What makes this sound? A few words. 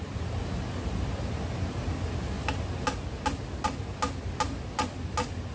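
hammer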